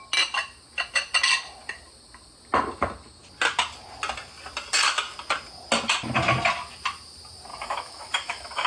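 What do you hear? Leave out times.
Dishes and glassware being handled and set down: a string of separate clinks and knocks, some ringing briefly.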